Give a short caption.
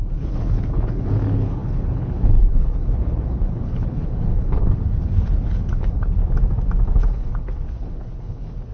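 Mercedes-Benz GL 63 AMG's 5.5-litre twin-turbo V8 running with a low rumble as the SUV drives through town, with road noise.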